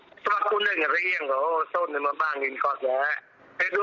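Speech only: a news reader talking in Mon, with short pauses.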